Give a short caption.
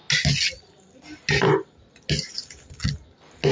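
Eating sounds: a steel spoon working through noodles on a steel plate, and the noodles being eaten, in a string of about a dozen short, sharp sounds with brief gaps between.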